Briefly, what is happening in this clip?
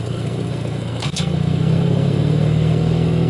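Audi S4's turbocharged 3.0-litre V6 idling in Park.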